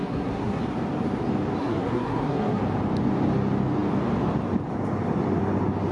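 R68A subway train running in on the elevated steel track, giving a steady noise with a low hum through it.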